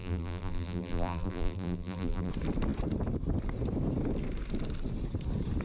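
Downhill mountain bike descending a rough dirt trail at speed: a steady rush of wind on the microphone with constant rattling and clattering from the bike's chain, suspension and tyres over roots and bumps. A brief rising squeak comes about a second in.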